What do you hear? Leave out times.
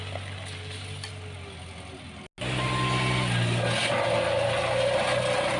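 Diesel engines of asphalt paving machinery running steadily.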